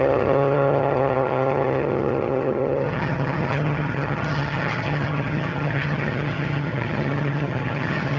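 Diesel freight train locomotive horn sounding one steady multi-note chord that cuts off about two and a half seconds in. After it come the low rumble of the diesel engines and the noise of the approaching train.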